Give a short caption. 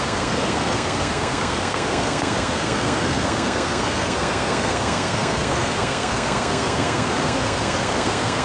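Rushing water of a small creek drainage, a steady unbroken rush.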